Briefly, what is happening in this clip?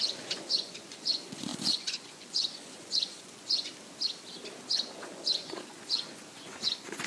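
A small bird calling over and over.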